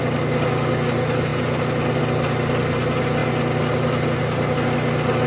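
Milling machine spindle running steadily while a small drill bit feeds into the workpiece, a constant motor hum with no change in pitch. The bit is dull and is not cutting well.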